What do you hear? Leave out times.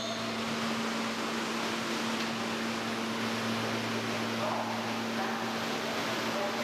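R160 subway train running into the station and braking to a stop, with a steady rumble and high-pitched squealing that shifts in pitch several times as it slows.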